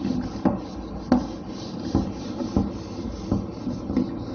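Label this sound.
whiteboard eraser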